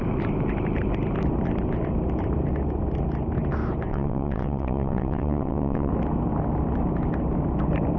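Steady low rushing road noise of travelling along a rain-soaked road: wind and tyres on wet asphalt, with scattered faint ticks throughout.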